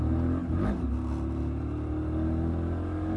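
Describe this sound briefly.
Kymco Quannon 125's single-cylinder four-stroke engine under way, its pitch rising and falling several times as the rider accelerates, shifts and eases off. Heavy wind rumble on the helmet-mounted microphone runs underneath.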